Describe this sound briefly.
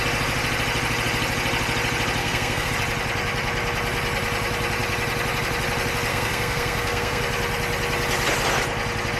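Huayee SHY360 mini skid steer's engine running steadily with a steady whine while the bucket loaded with 400 lb of rock bags is lowered.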